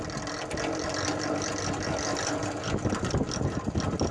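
Centrifugal honey extractor running, its bevel gears turning steadily as the frame basket spins inside the steel drum.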